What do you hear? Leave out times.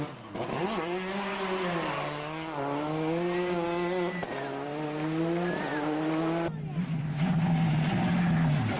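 Rally cars driven flat out past the microphone one after another, engines revving hard, their pitch climbing and dropping again and again through the gears. The sound breaks off abruptly a few times as one car gives way to the next.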